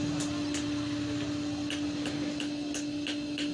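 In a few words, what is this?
ticking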